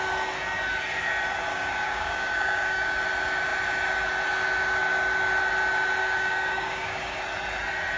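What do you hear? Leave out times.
Louvredo restoration curl dryer (a hot-air styling brush) running steadily on high mode with a whine over rushing air.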